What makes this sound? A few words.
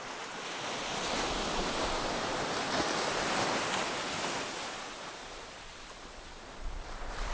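ocean waves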